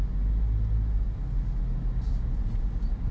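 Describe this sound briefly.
Car cabin noise while driving: a steady low rumble of engine and tyres on the road.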